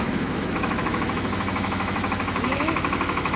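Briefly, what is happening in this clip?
Shifeng minitractor's diesel engine running under way, a fast, even chugging beat heard from the driver's seat.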